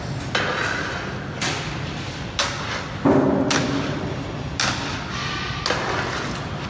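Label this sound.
spatula and pan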